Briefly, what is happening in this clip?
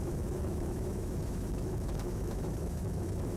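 Single-engine light airplane's engine and propeller heard from inside the cockpit during landing.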